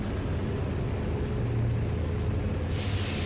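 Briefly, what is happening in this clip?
Steady traffic noise at a motorway toll plaza: vehicles idling and passing.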